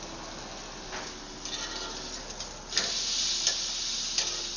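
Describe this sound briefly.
Beef steak sizzling as it sears on a hot cooking surface.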